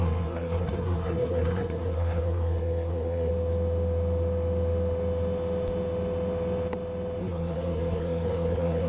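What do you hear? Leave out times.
Skid steer's diesel engine running steadily under working load, with a constant high whine over the engine hum.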